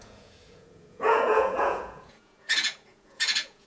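Close-miked eating: a louder sound about a second long just after a second in, then two short crisp crunches near the end, like crisp puri being bitten and chewed.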